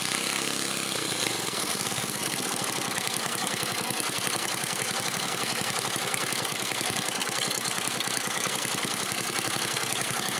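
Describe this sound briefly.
Briggs & Stratton 5 hp single-cylinder flathead engine running on an adapted, fully adjustable float-bowl carburetor as the carburetor is adjusted by hand.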